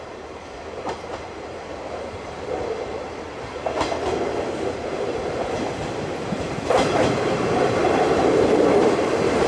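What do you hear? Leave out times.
JR KiHa 40 series diesel railcar approaching and passing close by: its diesel engine and wheels grow steadily louder, with wheel clicks over the rail joints.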